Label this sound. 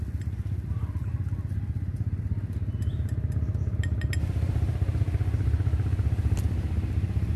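rumble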